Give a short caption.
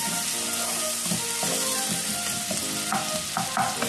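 Chopped onions sizzling in hot ghee in a nonstick kadhai, stirred with a spatula, with a steady frying hiss.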